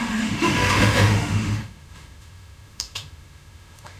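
Curtains being pulled open along their rail, a rustling rattle lasting about two seconds, then a single click about three seconds in.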